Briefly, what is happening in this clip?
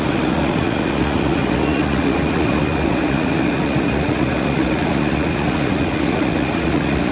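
Steady running noise inside a moving vehicle, a low rumble with a faint high steady whine.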